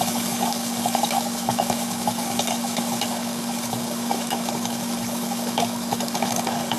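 Bean sprouts, egg and shrimp stir-frying in a pan: a steady sizzle with frequent clicks and scrapes of a spatula against the pan.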